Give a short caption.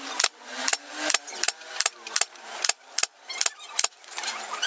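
Pneumatic brad nailer firing brads into a wooden panel.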